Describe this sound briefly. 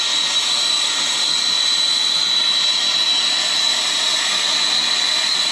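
Soldering torch with a small number 3 tip burning steadily with a hiss and a high, steady whistle, its flame heating 3/4-inch copper pipe for a sweat joint.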